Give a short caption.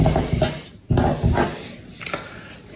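Mouth and breath sounds of a man tasting a mouthful of beer.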